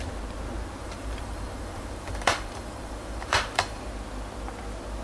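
Three sharp clicks of a screwdriver and screw against the plastic underside of a Sony Vaio netbook as its bottom-case screws are put back in: one, then a pair about a second later.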